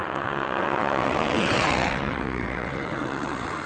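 A car passing on the road close by: tyre and engine noise swelling, loudest about two seconds in, then fading away.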